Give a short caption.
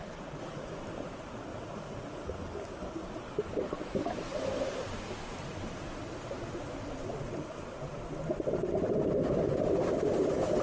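Underwater ambient noise picked up by a submerged camera: a steady low rushing with scattered crackles.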